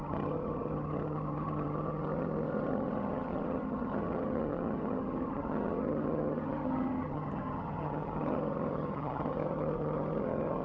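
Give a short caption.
Yamaha YZ-series off-road motorcycle being ridden, its engine revving up and dropping off again and again as the throttle is opened and closed.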